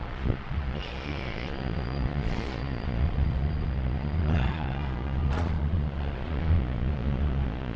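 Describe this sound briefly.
Downtown street traffic: vehicles running and passing at an intersection, with a steady low rumble throughout.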